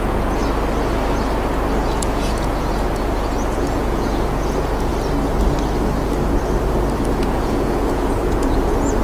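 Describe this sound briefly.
Steady woodland outdoor ambience: an even hiss with faint, brief high bird chirps and a few small ticks here and there.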